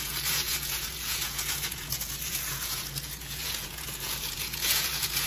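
Clear plastic bag crinkling and rustling as it is handled and pulled open, getting louder near the end.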